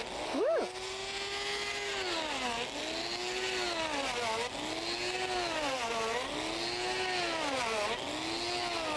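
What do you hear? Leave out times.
Die grinder cutting grooves into a block of ice.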